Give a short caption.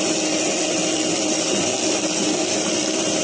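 Electric hand mixer running steadily at a constant speed, its beaters whipping egg whites and sugar into meringue in a plastic bowl.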